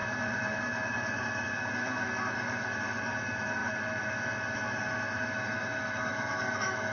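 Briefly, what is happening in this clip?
Steady electrical hum with a few faint high steady tones underneath: background noise from a home GarageBand recording setup, the kind of feedback the uploader apologises for.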